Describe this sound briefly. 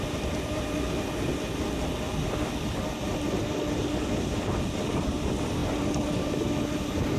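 Sped-up audio of a bicycle ride on a paved trail.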